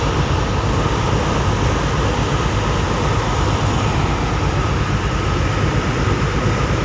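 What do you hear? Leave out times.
A ship under way: the steady drone of its engines mixed with the rush of its churning wake, with a faint steady whine running through it.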